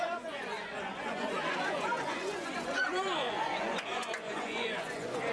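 A crowd of spectators talking and calling out all at once, many voices overlapping with no single voice standing out.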